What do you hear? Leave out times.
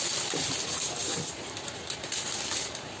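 Clear plastic bag around the ink bottles rustling and crinkling as the pack and its cardboard insert are handled, with a few light knocks.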